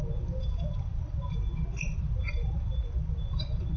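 A person biting and chewing a sauced, breaded chicken nugget: scattered small mouth clicks and soft crunches over a steady low room hum.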